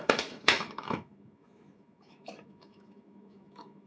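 A few sharp clicks and knocks of a child's fork against a plastic plate in the first second, the loudest about two-thirds of a second in. Then it goes quiet, with a faint tick midway and another click at the end.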